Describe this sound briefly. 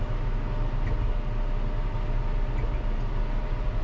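Tractor engine running steadily under load, heard from inside the cab, as it pulls a tillage implement across a field: an even low drone.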